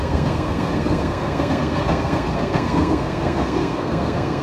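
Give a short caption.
Trensurb electric commuter train running at speed, heard from inside the carriage: a steady rumble of wheels on the rails with a faint steady whine above it.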